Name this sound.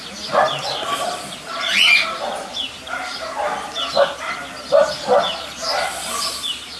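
bird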